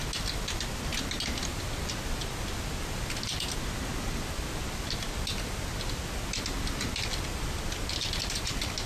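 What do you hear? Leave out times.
Typing on a computer keyboard: faint key clicks in irregular bursts, with short pauses between runs of keystrokes.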